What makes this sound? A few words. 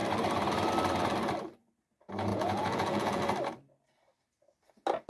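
sewing machine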